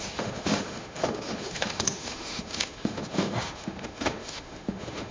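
Plastic-sheathed electrical cable being pulled by a gloved hand through a tight hole in wood framing: irregular scraping, rubbing and crackling clicks.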